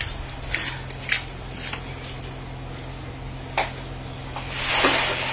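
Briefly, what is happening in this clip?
Scattered faint clicks and rustles of small objects being handled.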